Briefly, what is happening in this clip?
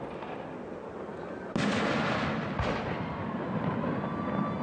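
Aerial fireworks display: shells burst in quick succession, one bang after another.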